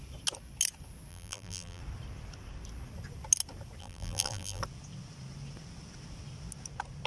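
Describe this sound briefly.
Socket ratchet wrench loosening the connecting-rod cap bolts in a pressure washer pump's open crankcase: scattered metallic clicks and taps.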